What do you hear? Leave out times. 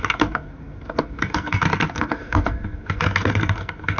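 Typing on an iKBC Poker 2 60% mechanical keyboard with Cherry MX Red switches and PBT keycaps: rapid runs of key clicks in bursts, with short pauses between words and lines.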